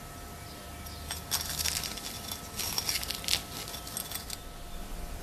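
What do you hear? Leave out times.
Gloved hands handling a rusty iron axe head.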